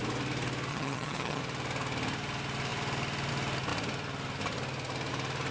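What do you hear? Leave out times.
A homemade mini skid steer loader's 15 hp gasoline engine running steadily under way.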